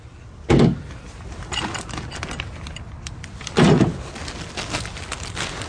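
Plastic zip-lock bag and a parts packet crinkling as they are handled, with two dull thumps, one about half a second in and one about three and a half seconds in.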